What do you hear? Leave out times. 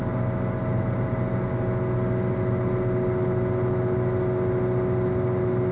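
Inside a car cruising at highway speed, a worn wheel bearing drones steadily over the engine and tyre noise. It is a bearing in the late phase of failure, due for replacement.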